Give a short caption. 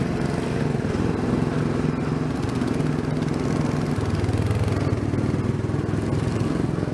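Small gasoline engine of a Tomorrowland Speedway go-kart-style car running steadily as the car drives around the track.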